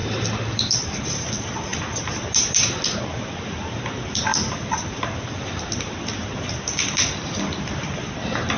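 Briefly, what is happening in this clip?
Scissors snipping through plastic drinking straws.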